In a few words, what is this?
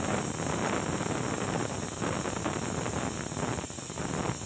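pressure cooker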